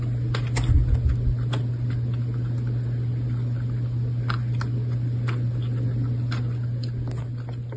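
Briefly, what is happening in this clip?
A steady low hum with scattered sharp paper clicks as a paper dragon puppet's jaws snap shut.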